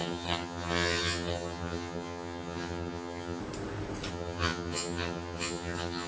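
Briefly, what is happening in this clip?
Table eating: metal chopsticks and spoons clicking against bowls and plates in scattered short clinks.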